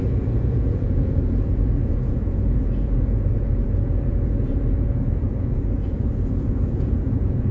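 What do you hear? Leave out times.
Car cabin noise while driving: a steady low engine and road rumble, with the engine note rising and falling as the car speeds up and slows.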